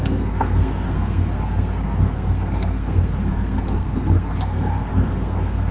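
Computer mouse clicking four times, each click a quick double tick of press and release, over a steady low hum.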